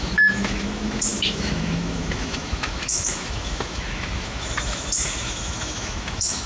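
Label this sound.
timer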